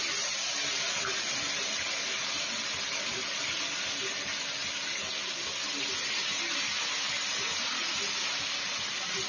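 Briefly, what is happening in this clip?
Marinated chicken pieces deep-frying in hot mustard oil in a kadhai: a loud, steady sizzle that swells several times as more pieces are dropped into the oil.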